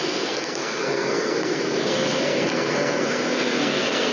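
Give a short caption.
A steady engine drone over outdoor background noise.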